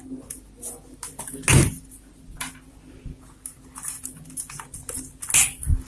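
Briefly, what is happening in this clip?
Small cutters snipping through rolled newspaper tubes one at a time.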